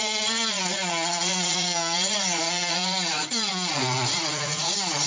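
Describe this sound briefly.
Dremel rotary tool with an abrasive cut-off wheel grinding through a penny: a motor whine that wavers and dips in pitch under the load, over the hiss of the wheel cutting the metal.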